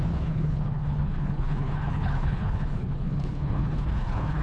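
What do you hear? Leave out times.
Car engine driven hard around a race track, its pitch climbing slowly under acceleration and dropping several times as the driver lifts or changes gear.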